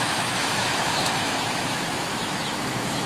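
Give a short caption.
Steady hiss of water spraying from an oscillating lawn sprinkler and falling on the grass and garden plants.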